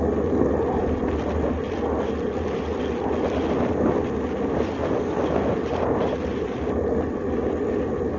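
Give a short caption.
Steady wind noise rushing over the microphone of a handlebar-mounted camera on a moving road bicycle.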